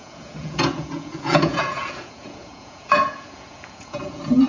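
Metal spatula scraping under pancakes and flipping them in a frying pan, with a sharp clink of metal on the pan about three seconds in.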